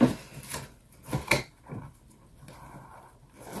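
Rummaging through belongings: a few short rustles and knocks of things being handled in the first second and a half, then fainter rustling.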